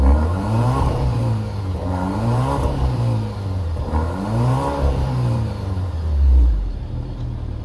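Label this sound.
car exhaust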